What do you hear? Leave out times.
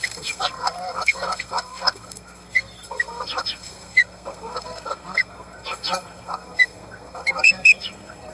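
Ospreys calling.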